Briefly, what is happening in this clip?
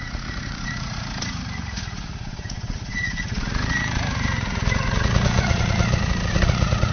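Beta trials motorcycle engine picking its way over obstacles at low revs.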